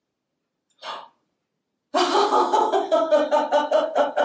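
A woman's deliberate laughter-yoga laugh: after a brief sound about a second in, a rapid run of 'ha-ha' pulses, about five a second, starts about two seconds in.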